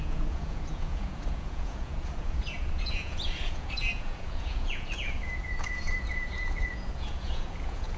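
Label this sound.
bird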